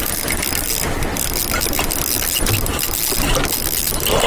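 Wind buffeting the microphone on an open boat, a rushing, uneven noise with a low rumble under it.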